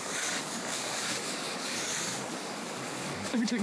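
Golden retriever rolling and rubbing on its back in dry sand, with a few soft rustling scrapes as it squirms.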